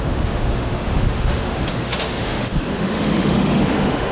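Wind buffeting the microphone over the steady wash of ocean surf, with a few light clicks partway through.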